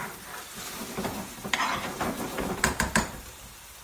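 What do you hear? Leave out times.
Chicken curry sizzling in an aluminium pan over a high gas flame, a steady frying hiss.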